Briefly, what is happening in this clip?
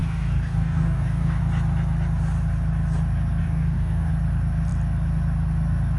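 Engine of a side-by-side ranch utility vehicle (buggy) idling steadily, a low, even hum with no change in pitch.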